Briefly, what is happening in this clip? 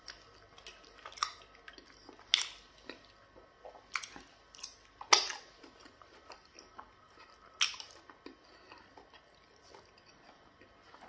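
A person chewing meat and soup eaten by hand, with scattered short, wet mouth smacks and clicks.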